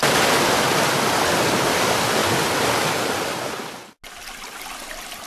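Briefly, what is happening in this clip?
Geyser erupting: faint water sound from the hot pool.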